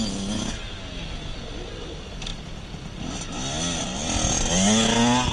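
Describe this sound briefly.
Small dirt bike engine revving, its pitch rising and falling in two spells.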